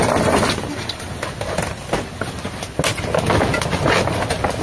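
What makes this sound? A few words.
tarpaulin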